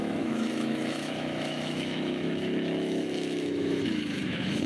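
Eight-cylinder pickup truck engine revving hard through a dirt slalom run. It holds a high pitch, then the revs drop and climb again about three and a half seconds in as the truck turns and accelerates.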